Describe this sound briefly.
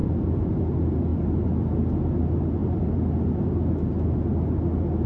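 Steady in-flight cabin noise of a Boeing 737-700: the even, loud drone of its CFM56-7B turbofans and the airflow over the fuselage, with a constant deep hum underneath.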